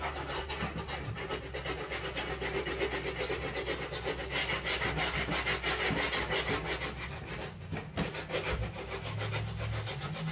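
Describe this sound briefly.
Stiff-bristle brush scrubbing an adidas Yeezy Boost 350 Zebra sneaker in rapid back-and-forth strokes.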